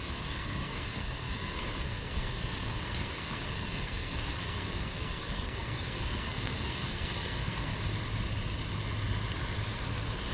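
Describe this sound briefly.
Steady wind rumble and hiss on the microphone.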